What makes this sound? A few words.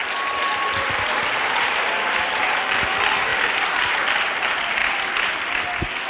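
applause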